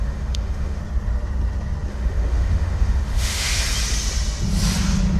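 Diesel-electric freight locomotives, a UP SD70M and an NS C44-9W, idling at a standstill with a steady low engine rumble that grows stronger near the end. Two brief bursts of hiss come through about three and four and a half seconds in.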